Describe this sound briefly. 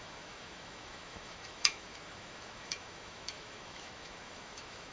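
Scattered light metallic clicks and ticks as a small screwdriver tip works steel needle rollers into the needle bearing race of a Polaris Outlaw rear A-arm, loading the bearing one needle at a time.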